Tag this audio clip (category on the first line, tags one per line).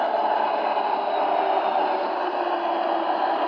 Sound effects > Vehicles
traffic
track
tram
field-recording